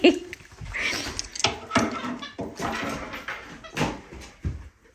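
Irregular knocks, clicks and handling noises, with a brief pitched vocal sound at the start. The sound cuts off abruptly about five seconds in.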